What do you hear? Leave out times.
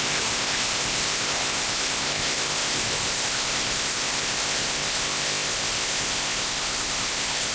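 Steady white noise: an even, bright hiss that does not change.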